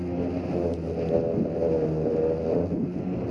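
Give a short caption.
Polaris SL750 personal watercraft's two-stroke engine running hard, its pitch repeatedly dipping and climbing as the craft bounces over the chop, with water rushing and splashing against the hull.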